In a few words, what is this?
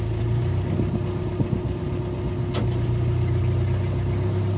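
boat engine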